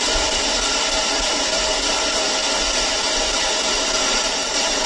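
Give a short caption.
Steady, loud hiss of static noise with faint steady tones running through it.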